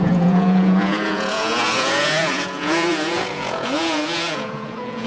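Ferrari Enzo-based race car's V12 engine revving hard, its pitch dipping and climbing as the throttle is lifted and reapplied. From about one and a half seconds in, tyres hiss and skid on loose gravel for about three seconds: the car losing traction as power goes down at the exit of a turn, and the driver catching the slide.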